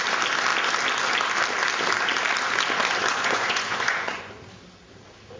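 Audience applauding, the clapping dying away about three-quarters of the way through.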